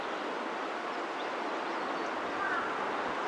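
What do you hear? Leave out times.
A bird gives short, arched calls.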